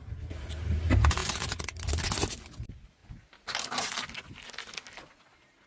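Car tyre rolling slowly over small plastic food packs on asphalt and crushing them: crackling, splitting plastic over a low tyre rumble. The sound breaks off about two and a half seconds in, and a second shorter crunch of plastic cups bursting comes about a second later.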